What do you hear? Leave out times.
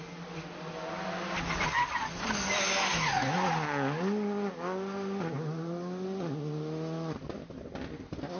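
Škoda Fabia rally car's turbocharged 1.6-litre four-cylinder engine revving hard, pitch climbing and dropping again and again through gear changes and lifts, with tyres squealing through the hairpins. The sound comes in several passes joined by abrupt cuts.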